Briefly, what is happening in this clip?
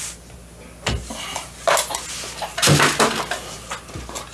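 Plastic card cases and a card box being handled and set down on a tabletop mat.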